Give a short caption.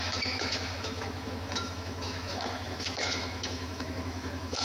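Badminton rally.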